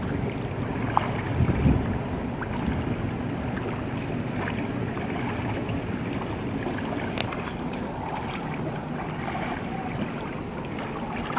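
Steady rushing of a flowing river, with a low rumble of wind on the microphone and a few faint small splashes as people wade and swim in the current.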